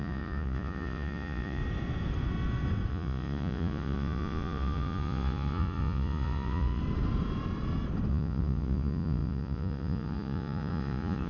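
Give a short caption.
Brammo Empulse R electric motorcycle's motor whine, its pitch rising slowly under acceleration and dropping as the throttle is eased, several times over. Heavy wind noise on the helmet microphone runs underneath.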